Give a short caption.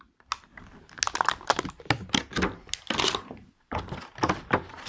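Crinkling and rustling of plastic toy packaging mixed with light clicks and taps of small plastic Super Zings figures being handled, in irregular spells with short pauses.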